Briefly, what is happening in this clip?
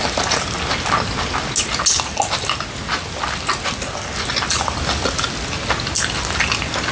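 Close-miked biting and chewing of kimchi pancake: an irregular run of wet clicks and smacks from the mouth.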